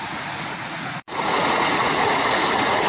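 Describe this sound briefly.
Tubewell outlet pipe gushing water into a concrete tank: a steady rushing splash.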